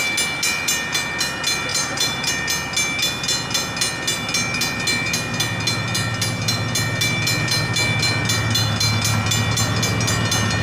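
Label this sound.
crossing bell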